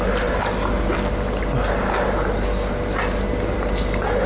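Close-up eating sounds: noodles being chewed and slurped, with small wet clicks and smacks, over a steady low hum.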